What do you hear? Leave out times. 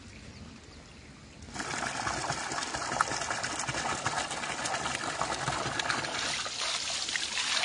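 Water pouring from a pipe outlet and splashing onto wet ground in a steady rushing stream.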